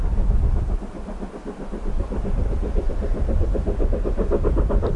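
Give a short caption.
Wind rumbling on the microphone.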